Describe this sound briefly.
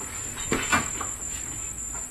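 Steady high-pitched insect chirring.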